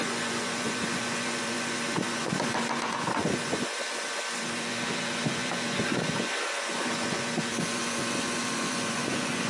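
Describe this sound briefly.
Workshop ambience: a steady hum runs under scattered clicks and taps from handling a tape measure and metal ruler while marking out a pine board.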